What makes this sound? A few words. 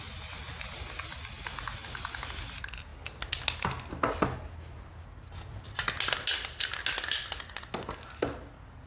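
spray can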